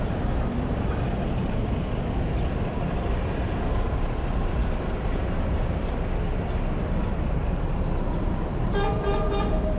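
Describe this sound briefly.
Steady, loud city road traffic, with buses and cars driving past.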